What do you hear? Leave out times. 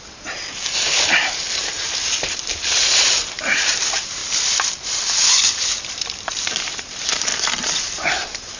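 Dry leaves and debris crackling and rustling in irregular bursts as someone moves and handles things on the floor of a crawl space, with scattered small clicks.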